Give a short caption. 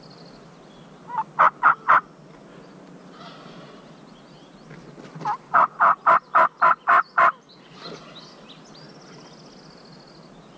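Turkey yelping.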